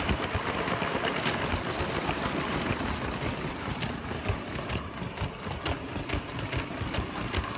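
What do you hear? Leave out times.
Lego train's small electric motor running steadily, heard up close, with the quick even clatter of plastic wheels on plastic track and a few sharper clicks over the rail joints.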